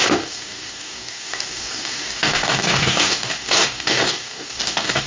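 Chopped red onion sizzling in hot oil in a stainless steel skillet, with a steady hiss and several short scrapes of a utensil stirring against the pan.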